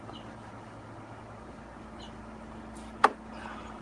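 Oil pan drain bolt being threaded back in by hand, with one sharp click about three seconds in, over a steady low hum.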